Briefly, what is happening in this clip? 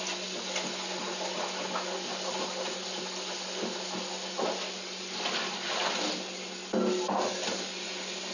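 Kitchen tap running steadily into a sink while something dirty is washed.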